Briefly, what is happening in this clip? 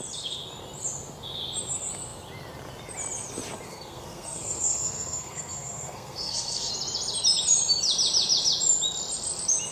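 Many birds chirping and calling, with several fast rattling trills, over a steady low background hiss.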